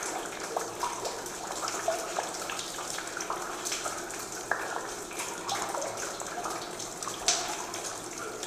I have found some hole in watertower to put my small mics in...
Utenos apskritis, Lietuva